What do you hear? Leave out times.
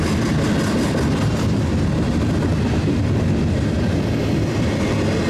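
Norfolk Southern eastbound intermodal freight train rolling past at close range: a steady, loud noise of steel wheels on the rails.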